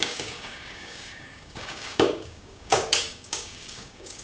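A large plastic water bottle being picked up and handled over a plastic tub: a few sharp knocks and crackles of the plastic, the loudest about two and three seconds in.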